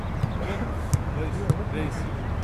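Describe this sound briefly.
Footballs being kicked back and forth in a passing drill: many short, sharp, irregular thuds of boot on ball, with players' voices calling out over them.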